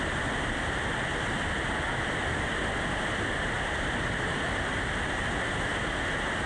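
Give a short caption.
Whitewater rapids rushing loudly and steadily, an unbroken wash of water noise.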